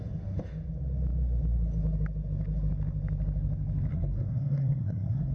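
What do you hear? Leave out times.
2012 Chevrolet Camaro's L99 6.2-litre V8 idling just after start-up through a GM Performance off-road axle-back exhaust, a steady deep rumble from the tailpipe.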